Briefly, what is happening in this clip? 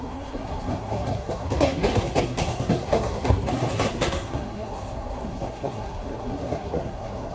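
Passenger train running along the track.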